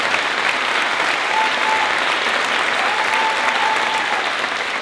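Large standing audience applauding, a dense steady clatter of many hands clapping. A thin held whistle-like tone sounds twice in the middle.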